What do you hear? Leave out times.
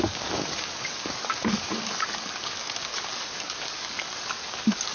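Steady rain falling.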